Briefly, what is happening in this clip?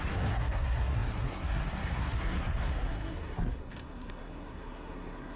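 Wind buffeting the microphone over surf breaking on a sandy, rocky beach.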